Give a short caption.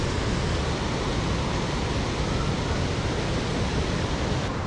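Steady rushing of river rapids and a small waterfall.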